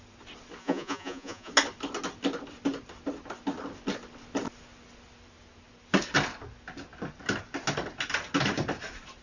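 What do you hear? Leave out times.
Irregular light clicks and taps of plastic and metal as an IKEA HOPPVALS cellular blind's headrail and mounting brackets are handled and the headrail is pressed up into the brackets.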